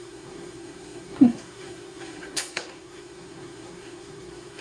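Handling of a small cardboard lip-gloss box: a brief falling vocal sound about one and a half seconds in, then two sharp clicks a little past halfway, over a faint steady hum.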